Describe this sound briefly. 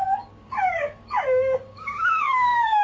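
Dog howling while shut in a crate: long howls that slide down in pitch, separated by short whimpers and yips.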